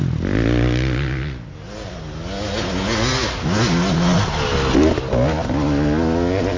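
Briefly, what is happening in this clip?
Dirt bike engine heard from the rider's own onboard camera, revving up and falling back again and again as the throttle is worked.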